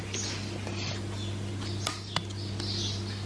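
Steady low hum with a sharp click a little over one and a half seconds in and a fainter click just after it.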